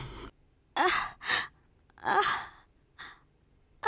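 A person gives about five short moans and sighs in a row, each rising and falling in pitch with brief silences between them. They come while the woman's lower back is being massaged.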